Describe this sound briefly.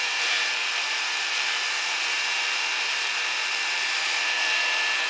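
Boring bar taking a cut inside the bore of a heavy-wall steel mechanical tube on an American Pacemaker lathe: a steady cutting hiss with a thin high ring.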